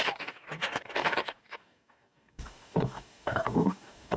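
Plastic wrapping crinkling and tearing as it is pulled off a steel motorcycle luggage carrier. After a short break, the steel rack is set down and handled on a table, giving several sharp knocks, the loudest about three seconds in and near the end.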